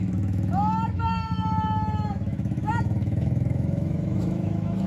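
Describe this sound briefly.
A motor vehicle engine runs with a steady low rumble.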